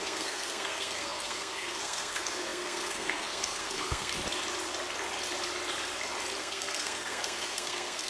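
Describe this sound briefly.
Hot spring water running steadily into a wooden bathtub, an even splashing flow.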